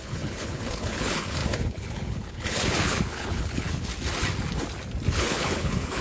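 Tent fabric rustling in repeated swishes as a folded stove tent is pulled open and spread out on a plastic ground tarp, over a steady low wind rumble on the microphone.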